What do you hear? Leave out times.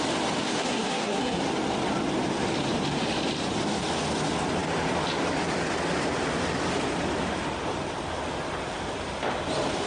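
Istobal M'Start rollover car wash gantry running over a car: wet spinning brushes swishing and slapping against the body with a steady rumbling wash of noise.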